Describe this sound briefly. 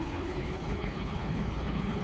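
Odakyu electric commuter train pulling out and accelerating away: a steady rumble of wheels on the rails.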